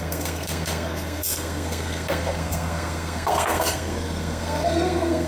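Steel kitchen utensils clinking against metal cookware: a few scattered sharp clinks, the loudest about three and a half seconds in with a short ring.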